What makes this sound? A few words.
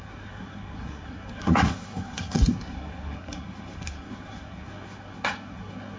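knock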